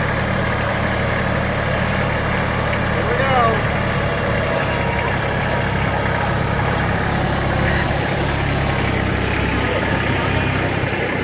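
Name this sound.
tractor engine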